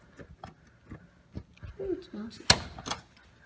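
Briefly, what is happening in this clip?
Steel needle-nose pliers clicking and scraping against a bent cotter pin in a brake rod clevis while trying to straighten it: irregular small metal ticks.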